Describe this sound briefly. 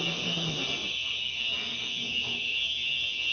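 Automatic coffee machine making a drink into a paper cup, with a steady high-pitched whine throughout.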